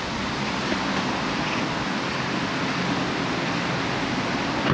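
Steady wind noise on the microphone. Near the end comes one sharp thunk: the Tesla Model 3's front trunk latch releasing.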